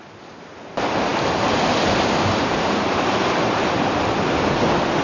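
Steady rush of wind and choppy lake waves against a rocky pier. It cuts in suddenly about a second in, after a quieter moment.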